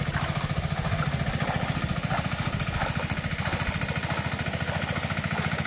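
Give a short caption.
A small engine running steadily at a constant speed, with a fast, even pulse.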